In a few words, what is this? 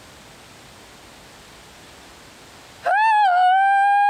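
woman's voice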